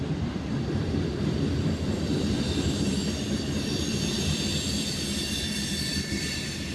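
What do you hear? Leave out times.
Freight train cars rolling past, their wheels rumbling on the rails with a high, steady squeal of wheels on rail.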